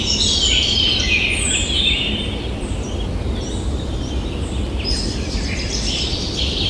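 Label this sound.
birds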